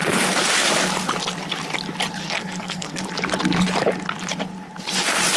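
A dog panting close by, in two loud spells about a second long, one near the start and one near the end, with many small clicks and crackles in between.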